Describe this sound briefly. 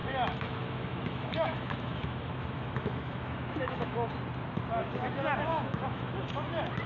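Distant shouts and calls from players during an outdoor basketball game, with a basketball bouncing on the hard court from time to time. A steady low hum runs underneath.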